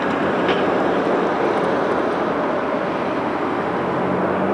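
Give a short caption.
Boeing 777-9's GE9X turbofan engines running at taxi idle as the airliner taxis after landing.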